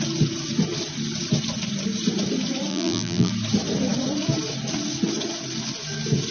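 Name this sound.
faucet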